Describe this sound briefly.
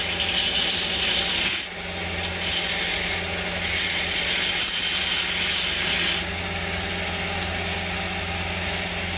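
Wood-turning lathe running with a steady motor hum while a tool scrapes against the spinning teak.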